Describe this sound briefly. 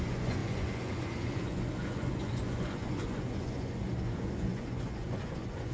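Heavy lorry's diesel engine running steadily under way, heard from inside the cab as a constant low drone with road noise.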